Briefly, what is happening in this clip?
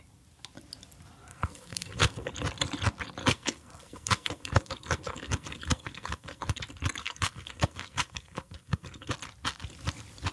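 Close-miked chewing of raw fish sashimi: a dense run of wet clicks and smacks.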